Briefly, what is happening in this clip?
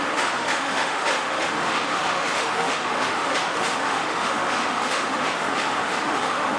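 Small candy flow-wrapping machine running: a loud, steady mechanical clatter with evenly repeating clacks.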